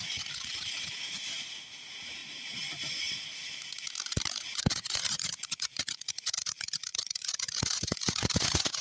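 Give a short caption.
DFS Nightly Night ground fountain firework burning with a steady, loud hiss of spraying sparks.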